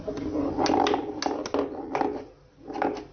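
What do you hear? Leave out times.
A small ball rolling and rattling around a homemade cardboard pinball table, with irregular hollow knocks from the rubber-band cardboard flippers and plunger and from the ball striking the cardboard walls. The knocks come in busy clusters with a few short lulls.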